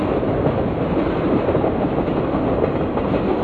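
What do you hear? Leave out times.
Triple Crown RoadRailer intermodal train rolling past at speed: a steady, loud rumble and clatter of wheels on the rails.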